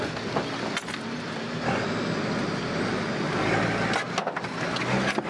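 A 4x4's engine running under load as it crawls over loose rocks, with several sharp knocks and clunks from stones and the jolting body.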